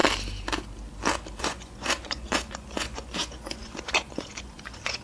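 Close-miked crunchy chewing of raw cucumber stick: a string of crisp, irregular crunches about two or three times a second.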